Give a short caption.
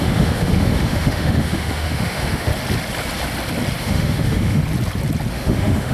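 Outboard motor of a center-console boat running at low speed, a low hum that steps down in pitch a few times, under heavy wind noise on the microphone.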